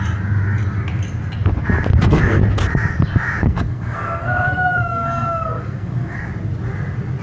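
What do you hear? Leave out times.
Birds calling continuously in the background.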